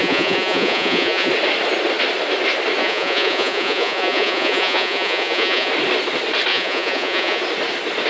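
JR Freight container train of 16 wagons rolling away, a steady rumble with scattered clicks of wheels passing over rail joints.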